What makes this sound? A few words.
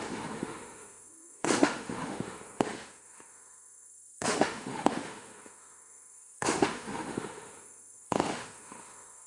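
fireworks cake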